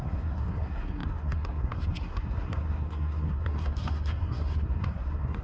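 Tennis balls bouncing on the hard court and being struck, heard as scattered sharp pops, under a steady low rumble.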